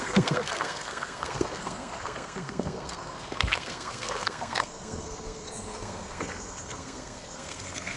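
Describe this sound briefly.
Small boat moving through water: splashing and trickling, with a few sharp knocks and brief voices.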